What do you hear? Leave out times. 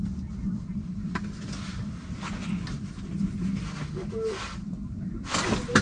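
Indistinct, low muffled voices over a steady low hum, with a few clicks and rustles of handling.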